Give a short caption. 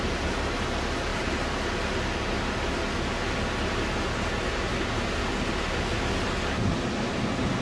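Steady rushing noise of the River Nith in flood, fast churning water.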